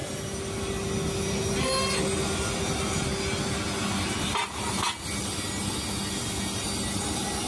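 Steady hum of workshop machinery with two sharp metal clanks, half a second apart, about four and a half seconds in, from steel wheel parts being knocked or set down.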